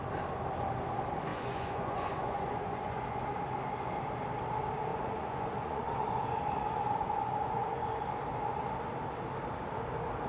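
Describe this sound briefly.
Toronto subway car running between stations, heard from inside the car.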